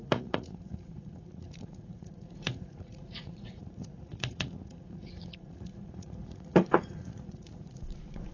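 Knocks on a window, mostly in quick pairs: a double knock, a single one, then two more double knocks, the last pair the loudest. A steady low background runs under them.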